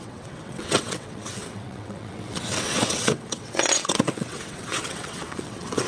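A knife slitting the packing tape on a cardboard box, with scraping and rustling of the cardboard as the flaps are worked open. A loud rasp about three and a half seconds in is the loudest sound.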